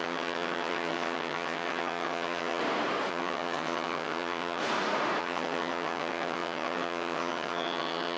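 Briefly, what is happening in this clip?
Steady running noise and low hum of an electric express train standing at a station platform, its onboard equipment running, with a few brief high beeps.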